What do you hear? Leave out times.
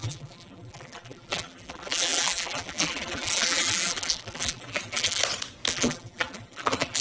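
Foil Pokémon booster pack wrapper crinkling and being torn open by hand.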